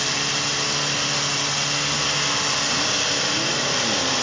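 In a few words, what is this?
buggy engine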